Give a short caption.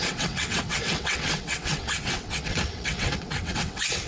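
Small hand file scraping metal in quick, even strokes, filing out the keyway of a metal lathe gear by hand.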